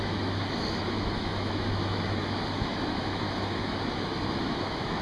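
Steady rush of river water flowing over rocks and rapids.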